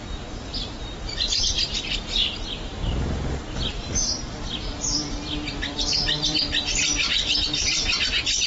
Sound effects > Animals
250427-12h53 Interesting bird
Subject : An interesting bird sound. Date YMD : 2025 04 27 12h53 Location : Gergueil France. Hardware : Zoom H5 stock XY capsule. Weather : Processing : Trimmed and Normalized in Audacity.
2025, H5, XY, Village, Spring, Rural, Zoom, Outdoor, Ambience, Gergueil, bird, April